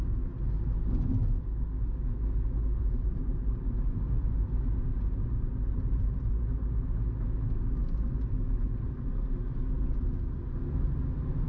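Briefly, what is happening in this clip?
Honda Civic's 1.4-litre four-cylinder petrol engine and tyre noise heard from inside the cabin while the car is driven at steady city speed.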